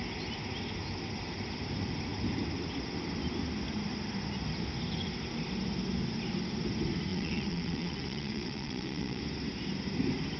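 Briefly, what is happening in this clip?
Outdoor ambience.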